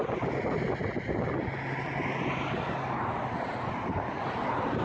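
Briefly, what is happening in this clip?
Wind buffeting the microphone in uneven gusts.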